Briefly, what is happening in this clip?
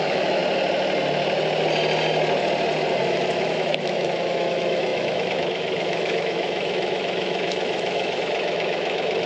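Branson 2515h compact tractor's diesel engine running steadily while its front loader works at a tree stump.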